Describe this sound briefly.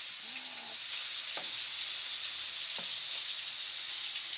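Fish pieces frying in hot coconut oil in a small pan: a loud, steady sizzle that starts suddenly as the fish goes in, with a couple of crackling pops. Loud, noisy frying like this is the sign that the fish is not yet cooked through.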